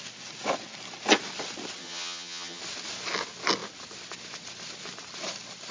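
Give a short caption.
Pet hedgehog burrowing through loose shredded bedding: faint, scattered rustles and crackles.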